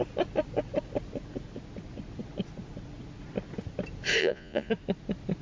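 A woman laughing: a run of short, quiet chuckles, then a louder, breathy burst of laughter about four seconds in, trailing off into a few more chuckles.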